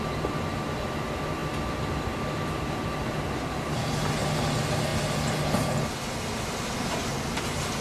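Steady background room noise from the small room: an even hiss with a low hum and a faint thin steady tone. It grows slightly brighter about three and a half seconds in.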